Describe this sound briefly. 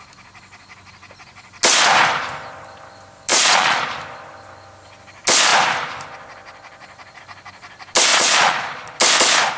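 AR-15 with a DSArms ZM4 upper in 5.56 NATO firing five single shots at uneven spacing, the last two close together. Each shot rings out with a long fading echo.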